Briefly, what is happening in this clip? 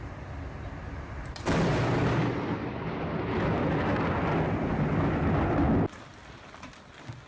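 Thunderstorm sounds across cut-together clips.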